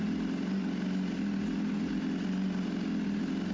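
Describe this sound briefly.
BMW S1000RR motorcycle's inline-four engine idling steadily, just after being started.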